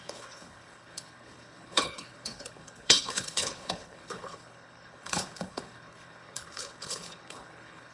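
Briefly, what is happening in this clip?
Metal tongs clinking and knocking against a stainless steel pan and a steel pot as whole crabs are lifted and set into the pan, in irregular clicks and clatters. A low steady hum runs underneath.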